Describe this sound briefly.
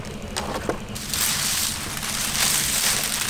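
Dry coconut palm fronds rustling and crackling in loud bursts as they are handled and set alight.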